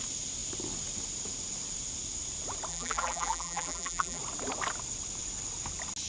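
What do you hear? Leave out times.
Kayak paddle strokes.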